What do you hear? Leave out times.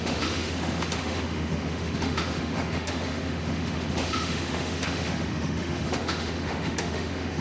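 Automatic sparkler carton-packing machine running.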